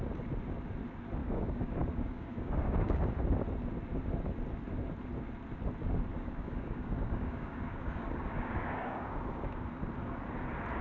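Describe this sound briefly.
Wind buffeting the microphone of a camera mounted on a moving road bike, over steady tyre and road rumble.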